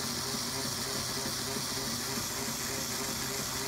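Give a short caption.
Steady faint hiss with a low hum, with no distinct clicks, knocks or mechanical events.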